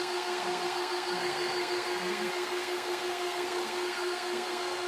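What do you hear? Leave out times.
Shapeoko CNC router milling an aluminium plate with a single-flute end mill: the router motor gives a steady high whine, over the continuous hiss of a vacuum hose nozzle sucking up the chips at the cutter.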